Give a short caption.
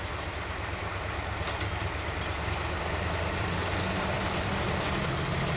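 BR Class 40 diesel locomotive with its English Electric 16-cylinder engine hauling coaches past, growing louder as it approaches, the engine's low hum topped by the class's high turbocharger whistle. The coaches' wheels click over the rail joints in the later part.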